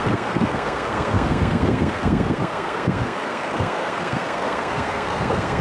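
A small stream rushing over stones, with gusts of wind buffeting the microphone.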